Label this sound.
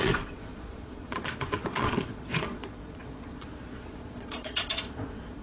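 food processor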